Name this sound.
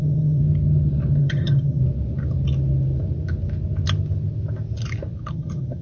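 car interior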